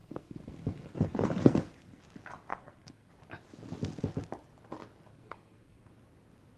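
Handling noises: rustling and light clicks and knocks from things being handled in the hands. They come in two bursts, the first loudest about one and a half seconds in and the second around three and a half to four and a half seconds in.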